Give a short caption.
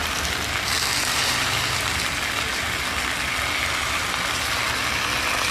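Steady sizzling of coconut milk cooking under a whole fish on a banana leaf in a frying pan, with a few faint pops.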